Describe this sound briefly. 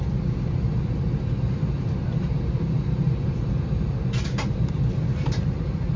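Steady low hum of an Airbus A321neo cabin parked before pushback, the air conditioning and ventilation running.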